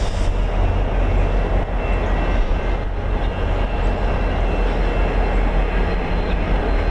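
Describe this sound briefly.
VIA Rail F40PH-2 diesel locomotive, with its EMD 645 two-stroke V16 engine, working under power as the passenger train pulls away. It makes a steady low drone with the rumble of the train rolling over it, and a few faint high tones above.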